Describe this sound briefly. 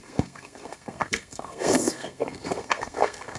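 Close-miked mouth sounds of a man biting and chewing watermelon chunks with konjac jelly: a dense run of small wet clicks, with several louder bursts along the way.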